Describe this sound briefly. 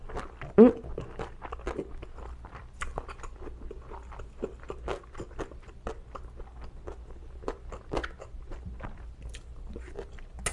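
Close-miked eating of thick, chewy Chinese glass noodles in spicy sauce.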